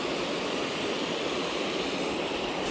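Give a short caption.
Steady rush of stream water pouring over a low weir.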